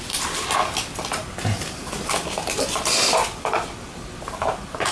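Plastic card sleeves being handled: scattered rustles, crinkles and small clicks, with one longer hiss of sliding plastic about three seconds in.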